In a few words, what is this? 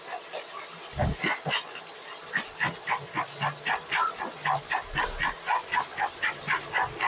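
strainer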